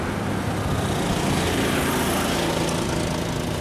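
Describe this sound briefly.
Road traffic noise from a busy avenue.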